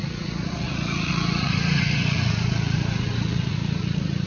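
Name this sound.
hum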